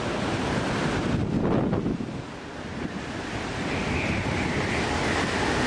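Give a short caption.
Category 4 hurricane wind blowing steadily with wind-driven rain.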